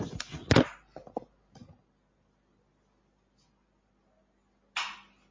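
Handling noise close to the microphone: a rapid clatter of knocks and rubs that stops about half a second in, a couple of faint knocks, then a short rustling swish near the end.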